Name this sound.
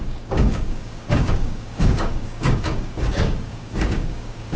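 jumping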